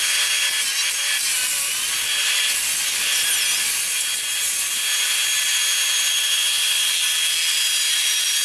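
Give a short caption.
Tree-removal power equipment running steadily: a constant whine over a high hiss.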